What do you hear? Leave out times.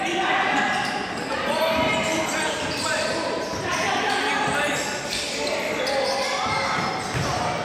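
Basketballs bouncing on a hardwood gym floor, mixed with the overlapping chatter and shouts of players and onlookers, echoing in a large gym.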